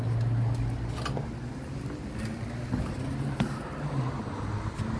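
Steady low hum of an engine running, with a few faint clicks and knocks.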